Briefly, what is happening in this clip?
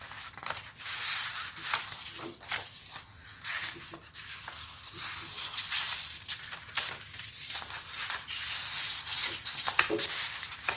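Sheets of paper being handled and folded: a steady crisp rustling and rubbing with small crackles as the folds are creased.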